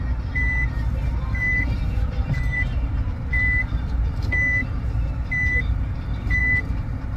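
Reverse warning beeper giving a short, high beep about once a second, the sign that the car is in reverse gear, over the low rumble of the running car engine.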